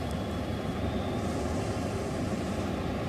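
Steady low background rumble, with no speech over it.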